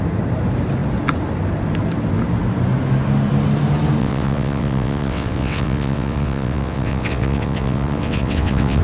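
Steady low background rumble, with scattered light clicks and taps of small plastic candy containers being handled; the clicks come thickest about six and a half to eight and a half seconds in.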